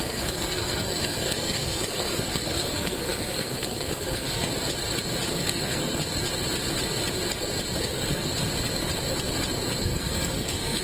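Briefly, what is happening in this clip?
Pannier tank steam locomotive running along the line, heard from the front of the engine: a steady rumble of wheels on the rails with some hiss.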